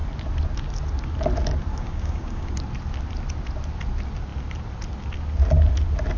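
A squirrel foraging in a tray of mixed birdseed right at the microphone: many small irregular clicks and rattles of seed as it digs and eats, with one louder knock about five and a half seconds in over a low steady rumble.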